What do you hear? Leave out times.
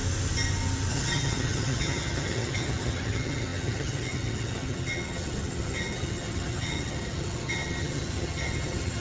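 Amtrak GE Genesis P42DC diesel locomotive No. 184 and its passenger cars passing close by.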